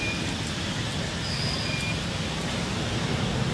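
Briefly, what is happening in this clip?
Steady low rumble of distant road traffic.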